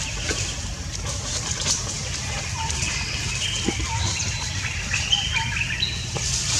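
Birds chirping: short, high, even-pitched notes scattered through, over a steady low rumble.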